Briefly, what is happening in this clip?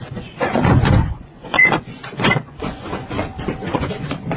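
A string of separate clicks, knocks and clatters from household objects being handled, uneven in loudness with no steady running sound.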